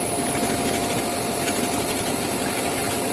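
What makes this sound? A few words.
dust extractor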